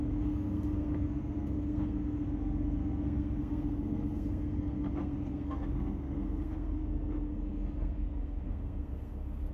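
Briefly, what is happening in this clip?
Peterbilt 389 semi truck's diesel engine running as the truck rolls slowly across a yard, heard from inside the cab.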